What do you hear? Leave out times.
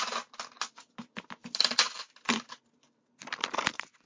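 Workshop handling noises.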